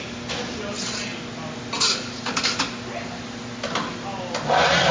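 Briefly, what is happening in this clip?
RAS Turbo Bend Plus sheet-metal folding machine being cycled from its foot pedal.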